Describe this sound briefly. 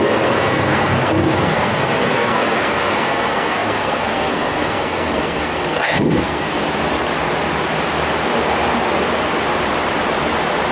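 Steady hiss of the recording's background noise.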